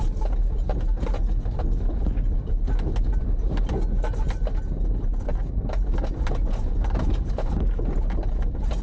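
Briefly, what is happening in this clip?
Vehicle driving slowly over a rough dirt and gravel track, with a steady low rumble and continual knocks and rattles as it bumps along.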